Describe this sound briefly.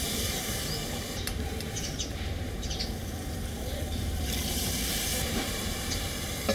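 A steel spoon stirring and scraping in a metal pot of kadhi as soaked gram-flour batter is mixed into a fried spice paste, with a steady sizzling hiss from the pot.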